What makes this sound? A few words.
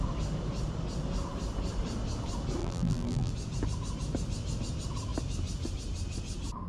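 insects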